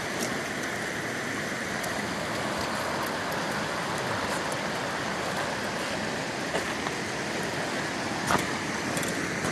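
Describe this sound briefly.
Steady rush of a shallow river running over rocks.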